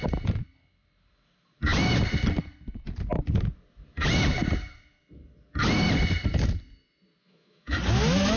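Tiny whoop FPV drone's motors and propellers whirring in short throttle bursts, each starting sharply and fading, with silent gaps between. About seven and a half seconds in they spin up into a steady whine that rises in pitch and then holds.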